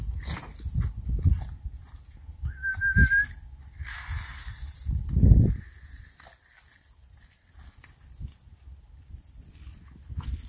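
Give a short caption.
Knocks and rattles of a wire cattle-panel pen and a metal self-feeder being handled, mixed with footsteps in mud.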